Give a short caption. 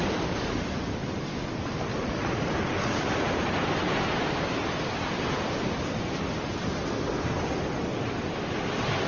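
Waves breaking on a shore.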